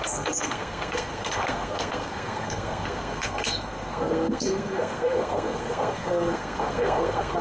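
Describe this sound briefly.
Badminton string being woven by hand through a racket on a stringing machine, with scattered sharp clicks and ticks of string against string, frame and metal clamps.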